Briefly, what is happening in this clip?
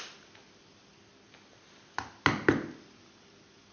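Round carver's mallet knocking the handle of a carving gouge, driving cuts into limewood.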